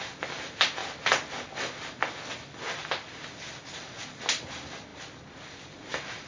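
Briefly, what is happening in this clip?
Bubble wrap being trodden on in Birkenstock clogs: sharp, irregular pops of bursting bubbles over the crinkle of the plastic sheet.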